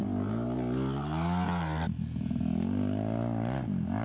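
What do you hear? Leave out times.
Yamaha YFZ 450 sport quad's single-cylinder four-stroke engine revving up and down over and over under hard riding, its pitch rising and falling with the throttle. The sound breaks off abruptly a few times.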